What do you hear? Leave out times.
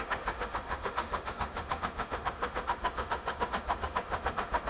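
Bulleid Battle of Britain class Pacific 34059 working a passenger train, its three-cylinder exhaust beating in a fast, even rhythm that grows steadily louder as the locomotive approaches.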